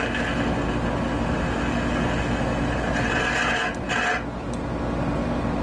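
Heathkit T3 signal tracer's speaker giving out an ugly, steady noise with a low tone beneath it as its gain is turned up. The noise swells briefly at the start and again about three to four seconds in, and is heard through computer speakers. The uploader takes the fault to be charge building up on the control grid of the 12SH7 amplifier tube, which has no grid-leak resistor.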